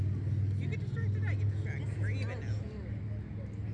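Steady low engine hum running throughout, with faint indistinct voices over it.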